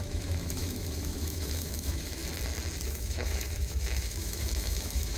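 Electric arc welder laying a weld bead: a steady crackling sizzle from the arc that cuts off abruptly at the end.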